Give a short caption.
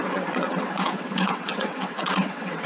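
Typing on a computer keyboard.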